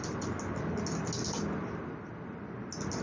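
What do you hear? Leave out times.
Typing on a computer keyboard: quick, light keystrokes in about four short runs separated by brief pauses, including Enter presses and a short command being typed.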